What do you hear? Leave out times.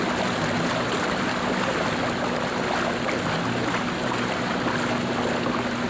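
Steady drone of a boat's engine under way, with a few constant low hum tones, over an even rush of water and air noise.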